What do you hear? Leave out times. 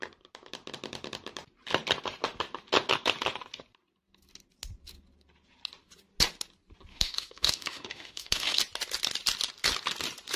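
Hands tearing and peeling a printed wrapper off a large plastic surprise egg.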